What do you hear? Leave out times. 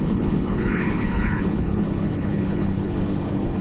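Yamaha Rajdoot RD 350's air-cooled two-stroke twin riding alongside.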